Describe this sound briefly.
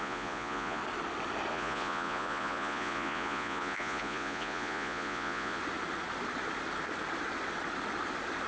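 Stream water running steadily over stones, a continuous rushing hiss.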